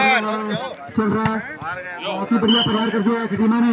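A man's loud voice calling out, with long drawn-out vowels, and a single sharp knock about one and a half seconds in.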